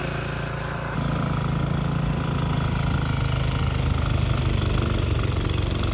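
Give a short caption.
Craftsman gas snowblower engine running steadily while clearing deep snow. Its sound shifts abruptly a few times.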